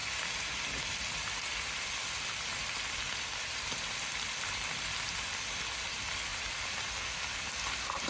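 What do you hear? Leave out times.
Chopped onions and vegetables sizzling steadily in a frying pan.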